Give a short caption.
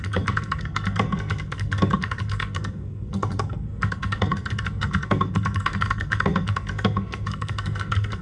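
Computer keyboard typed on rapidly and continuously during a speed-typing test: a fast, uneven stream of key clicks.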